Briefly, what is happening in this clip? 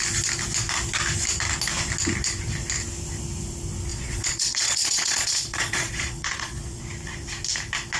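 Spray-paint work on a painting board.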